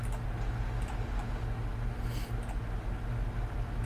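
A few faint, scattered clicks of a computer keyboard and mouse, the brightest about two and a half seconds in, over a steady low hum.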